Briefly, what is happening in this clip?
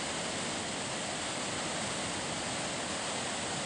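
Water pouring over a wide, low rock-ledge waterfall and smaller side cascades into a shallow pool: a loud, steady rushing.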